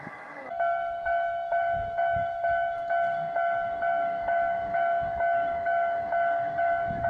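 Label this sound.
railroad crossing bell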